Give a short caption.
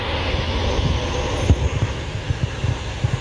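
Road traffic, mostly a low, steady engine rumble, as a Mercedes-Benz 1626 diesel coach pulls away down the road with cars passing behind it.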